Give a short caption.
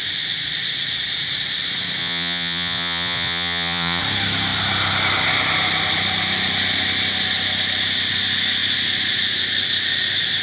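A steady, high-pitched insect chorus that grows gradually louder.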